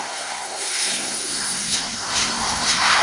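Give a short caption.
CNC plasma cutter torch cutting 1/4-inch steel plate.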